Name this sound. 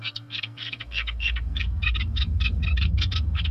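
canary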